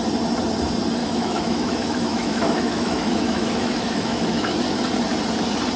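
Coleman camp stove burner running at full flame under a pot of sugar water, a constant, even rushing noise.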